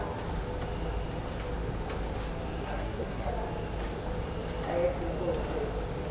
from/behind window, Mladinska, Maribor, Slovenia - night cricket, leftovers of rain, bats, distant voices
13 August 2014, ~23:00